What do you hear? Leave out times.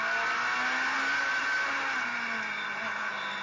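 Race car engine heard on board at racing speed.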